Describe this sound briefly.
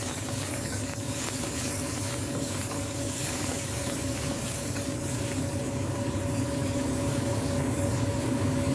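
Oil sizzling in a wok as food is stir-fried with a wooden spatula, over a steady low hum.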